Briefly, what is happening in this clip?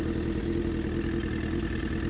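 2008 Yamaha R6's inline-four engine, fitted with an Akrapovic megaphone exhaust, idling steadily at a stop.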